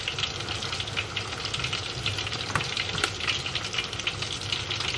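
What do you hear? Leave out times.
Chicken-topped bread toasts deep-frying in hot oil, a steady dense sizzle and crackle with small sharp pops.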